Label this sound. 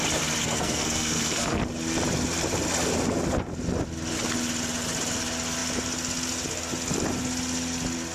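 airplane engine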